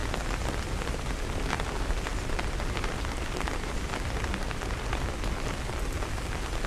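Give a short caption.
Steady rain falling: a dense, even hiss with many small louder drop ticks scattered through it.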